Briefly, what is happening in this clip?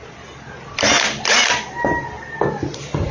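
INGCO 20V cordless drill with a newly fitted DC motor, run in brief trigger blips.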